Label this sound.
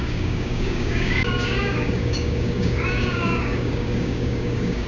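cat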